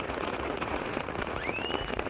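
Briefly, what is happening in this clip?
Heavy rain falling steadily, a dense even hiss of drops.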